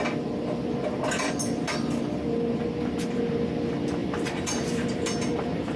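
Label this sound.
metal parts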